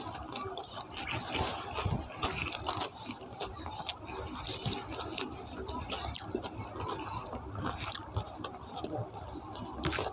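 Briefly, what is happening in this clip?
Close-up eating sounds: fingers mixing rice with chicken curry and a mouth chewing, giving many small wet clicks. Behind them, crickets chirp steadily, in short repeated trills.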